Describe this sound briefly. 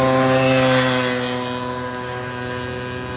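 Multi-tone horn of a passenger train sounding a series of blasts.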